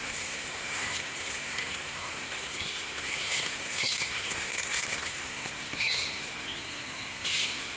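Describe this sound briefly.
Outdoor riverside ambience.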